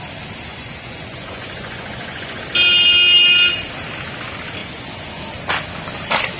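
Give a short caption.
Roadside traffic noise.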